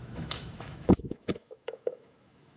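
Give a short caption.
Bottled water being poured into a Bartesian cocktail maker's plastic water reservoir.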